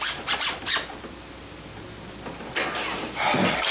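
A zipper on a knit cardigan being zipped in four quick, short strokes, then a longer zip with fabric rustle near the end.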